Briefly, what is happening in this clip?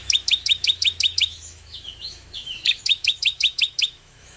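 Bar-winged prinia (ciblek) singing.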